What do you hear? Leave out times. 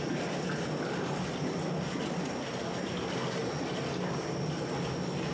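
Steady rushing of an aquarium tank's water circulation and pumps, with a thin high whine held on throughout.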